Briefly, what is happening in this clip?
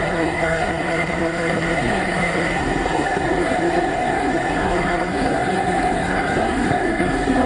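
Onboard sound of a Locost Lotus 7-replica race car at racing speed: the engine running hard under load.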